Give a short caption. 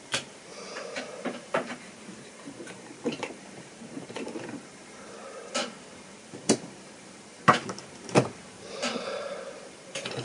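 Model railway locomotives running past close by: small electric motors whirring and wheels clicking over the track.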